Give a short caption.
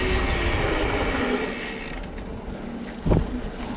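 Mountain bike ridden over a dirt trail: steady tyre rumble with frequent knocks and rattles of the bike over bumps.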